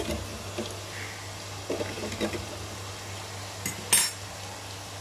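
Chicken nuggets deep-frying in an electric deep fryer, the oil giving a faint steady sizzle over a low hum, with a few light metallic clinks like cutlery against the wire fry basket, the sharpest about four seconds in.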